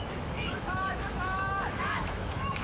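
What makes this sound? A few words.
shouting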